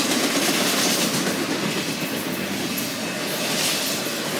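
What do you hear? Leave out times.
Double-stack intermodal container train passing at speed: a steady rumble of steel wheels on rail from the loaded well cars, with irregular clickety-clack clicks over the rail joints.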